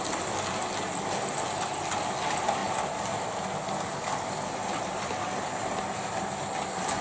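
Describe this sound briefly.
Model railway train running on its track: the steady whir of the Class 90 model locomotive's small electric motor and gears, with a few sharp wheel clicks.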